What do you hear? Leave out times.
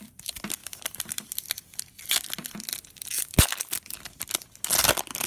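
Foil wrapper of a Panini Donruss Elite football card pack being torn open and crinkled.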